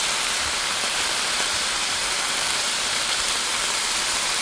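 Thin strips of pork sizzling steadily in oil in an electric skillet as they brown.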